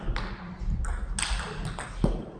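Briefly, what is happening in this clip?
Table tennis rally: the plastic ball clicks sharply off the paddles and the table in quick succession.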